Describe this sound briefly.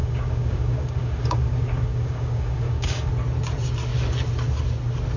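A steady low room hum with a few faint, sharp clicks.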